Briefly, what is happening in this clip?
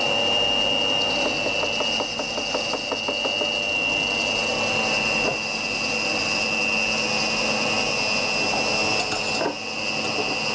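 Handheld electric mixer running steadily on low speed, its beaters working a thick batter in a stainless steel bowl as flour and milk powder are mixed in, with a steady high whine over the motor hum.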